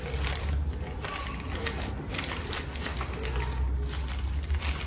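Plastic rice-packet liner crinkling and rustling in the hands as it is folded and pushed into a fabric tube, in short irregular crackles over a low steady hum.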